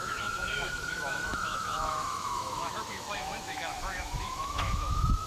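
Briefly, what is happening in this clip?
A siren wailing in the distance.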